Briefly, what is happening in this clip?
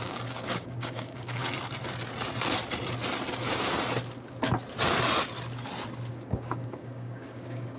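Plastic packaging crinkling and rustling in irregular bursts as a courier pouch and a clear plastic wrapping bag are handled and pulled open.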